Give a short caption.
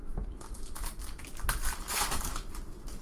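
Trading cards handled and set down with scattered soft clicks.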